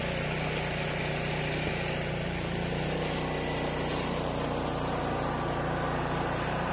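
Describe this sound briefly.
Walk-behind snowblower engine running steadily while the machine clears and throws snow.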